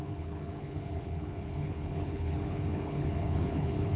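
Steady low rumble with a faint, even hum: background noise with no distinct events.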